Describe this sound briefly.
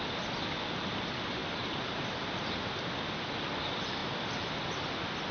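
Steady, even rush of water, unbroken and without any pitched tone.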